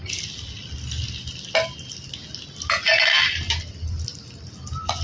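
Chopped onions sizzling in hot oil in a kadai, with a few sharp metal clinks and a louder stretch of sizzling about three seconds in.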